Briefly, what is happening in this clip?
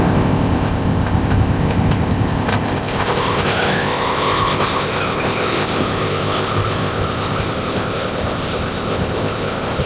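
Pratt & Whitney R-2800 radial engine of a Douglas DC-6 being started.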